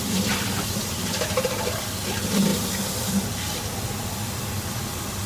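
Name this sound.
water tap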